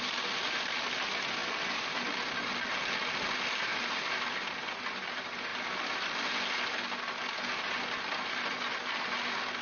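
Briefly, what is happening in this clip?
Torrential rain pouring down in a steady, dense hiss, swelling slightly now and then.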